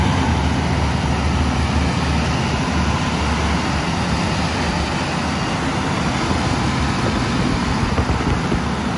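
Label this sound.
air compressor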